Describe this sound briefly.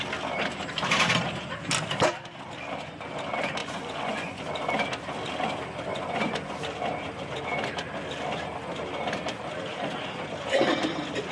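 Old 15 hp International Harvester stationary gas engine running: its exposed valve gear clicks and clatters steadily. A few sharp knocks stand out.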